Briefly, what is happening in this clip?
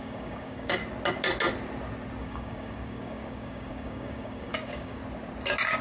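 Metal can of chili beans knocked against a frying pan to shake the beans out.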